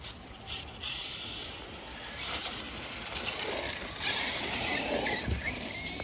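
Traxxas Slash 2WD radio-controlled short-course truck driving past on a track: a rushing motor-and-tyre noise grows louder as it approaches, with a single thump about a second before it fades.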